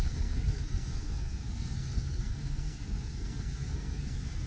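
Steady low rumble of motorboat engines on the canal.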